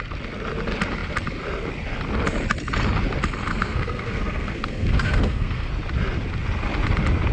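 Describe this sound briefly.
Wind buffeting the microphone of a mountain bike's ride camera, over the rumble of knobby tyres rolling down a dirt trail, with scattered clicks and rattles from the bike over bumps.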